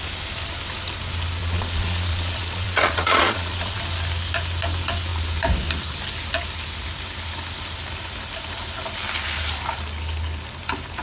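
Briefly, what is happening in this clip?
Pumpkin soup heating in a pan, sizzling over a low hum.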